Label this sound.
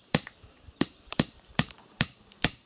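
hammer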